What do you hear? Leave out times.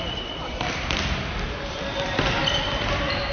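Futsal match play on a wooden sports-hall floor: the ball kicked and bouncing with a couple of sharp knocks, shoes squeaking in short high bursts, and players' voices over the busy, echoing hall.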